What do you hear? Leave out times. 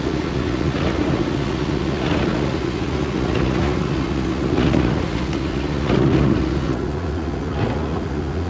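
Steady engine and tyre noise heard from inside a car driving on a wet road in rain, with a low hum that comes and goes.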